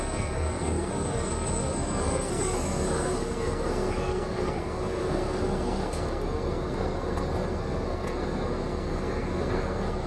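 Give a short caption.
Inside a moving 2004 Gillig Low Floor transit bus: steady engine and road rumble.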